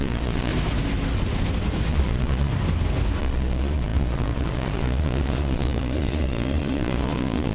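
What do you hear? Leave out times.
Freight cars of a long mixed train rolling past at steady speed: tank cars, a centre-beam lumber flat and autoracks. Their steel wheels make a continuous rumble on the rails, with clickety-clack over the rail joints.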